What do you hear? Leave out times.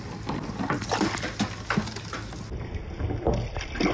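Water streaming down a rain-gutter marble run while a large ball rolls along the channel, knocking a few times against it.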